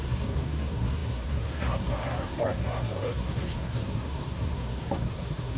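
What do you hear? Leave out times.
Road noise inside a moving car's cabin.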